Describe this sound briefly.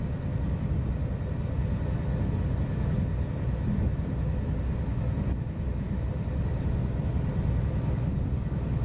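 Kashima Rinkai Railway 6000-series diesel railcar running under way, heard from inside the passenger cabin.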